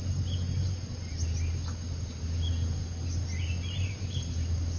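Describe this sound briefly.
Steady high-pitched drone of insects.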